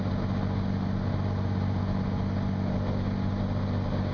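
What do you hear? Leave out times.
Cirrus SR22's 310-horsepower six-cylinder piston engine and propeller running steadily in flight, a constant deep drone heard inside the cabin.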